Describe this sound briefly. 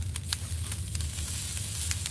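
Coiled sausage sizzling on a grill grate over hot charcoal, a steady hiss broken by frequent sharp pops and crackles, with a low hum underneath.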